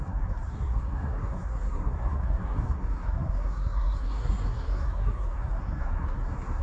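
Steady low rumble with faint, short bird chirps scattered throughout.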